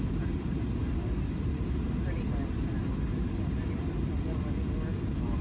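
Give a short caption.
Steady cabin noise of a Boeing 737-800 on approach: a low, even rumble of airflow and the CFM56 turbofan engines, with a faint high whine above it.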